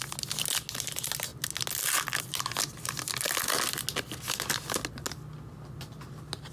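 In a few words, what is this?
card pack wrapper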